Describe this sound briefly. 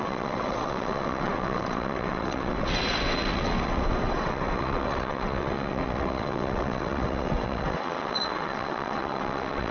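Steady outdoor ambience at an elevated railway station.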